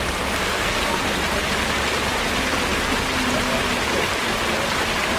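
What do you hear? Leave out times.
Steady rush of water flowing through a shallow lit fountain pool, a continuous even noise.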